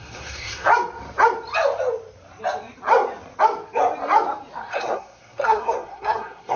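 Pit bulls barking hard and repeatedly, about two barks a second, starting about half a second in, as two rival dogs that fought the night before are brought face to face on leashes.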